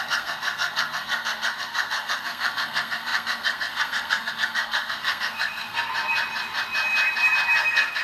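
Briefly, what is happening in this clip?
HO-scale model geared steam locomotive running along the track, a fast, even beat of chuffing and mechanical clatter that continues steadily throughout.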